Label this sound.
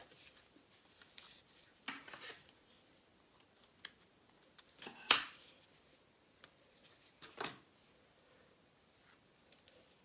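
scissors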